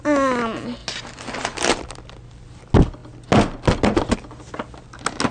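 Crinkling of plastic-packed craft supplies and a series of knocks and thunks as a craft-kit box is packed up and its lid shut, the loudest a deep thunk about two and a half seconds in.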